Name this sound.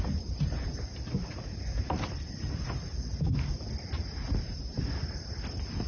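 insects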